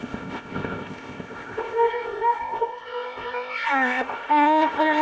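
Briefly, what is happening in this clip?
Mountain-bike tyres rolling through snow with wind on the microphone.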